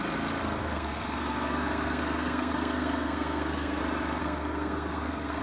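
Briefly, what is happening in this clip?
Cummins inverter generator running steadily.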